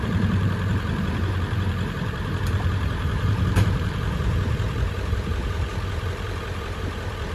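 A dump truck's engine idling steadily, hitched to a smoker trailer, with one sharp click about three and a half seconds in.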